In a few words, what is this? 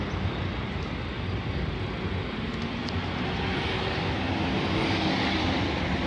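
traffic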